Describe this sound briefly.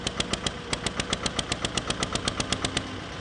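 Armstrong Siddeley diesel engine of a generator set running just after starting, with rapid, evenly spaced exhaust beats.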